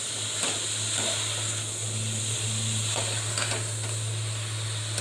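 Cabbage, capsicum and minced mutton sizzling over high flame in an aluminium pressure-cooker pot while a metal ladle stirs them, clicking and scraping against the pot now and then.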